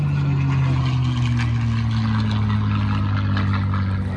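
Aircraft engine droning loudly, its pitch sliding slowly lower.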